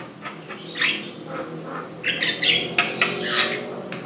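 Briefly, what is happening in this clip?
Javan myna (jalak kebo) singing in full voice: a rapid, varied run of short clicking notes and whistled calls with brief pauses, over a low steady hum.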